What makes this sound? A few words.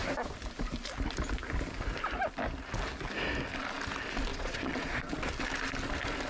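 mountain bike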